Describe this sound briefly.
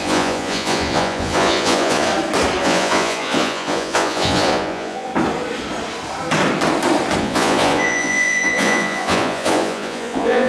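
Gloved punches and kicks landing in a sparring bout: repeated short thuds and slaps among people's voices.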